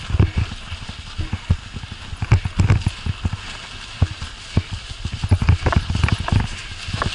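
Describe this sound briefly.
Bicycle ridden along a snowy forest trail: a dense, irregular run of clattering knocks and rattles as the bike jolts over bumps, over a steady low rumble.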